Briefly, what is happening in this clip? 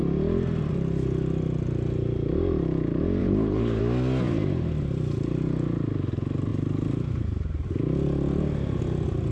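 Enduro dirt bike engine running close by, its revs rising and falling again and again as the bike crawls over fallen logs in low gear.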